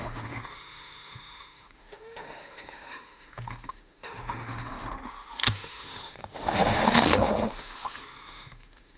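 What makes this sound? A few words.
water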